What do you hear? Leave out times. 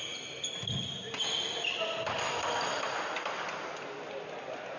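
Badminton doubles rally on a wooden indoor court.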